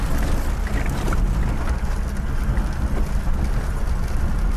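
Inside the cabin of a four-wheel-drive vehicle driving on a rough dirt track: a steady low rumble of engine and tyres, with a few faint ticks.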